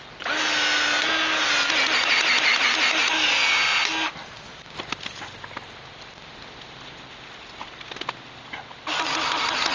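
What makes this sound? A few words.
PEX expander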